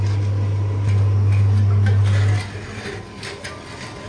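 Metal spatula scraping and clicking against a plaster wall while spreading polyurethane sealant into a crack: short, scattered scrapes and ticks. A steady low hum runs under them and cuts off suddenly about two and a half seconds in.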